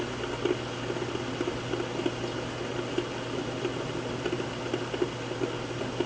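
Green plastic fidget spinner spinning freely on a wooden tabletop, running quietly: a soft whir with faint, irregular light ticks.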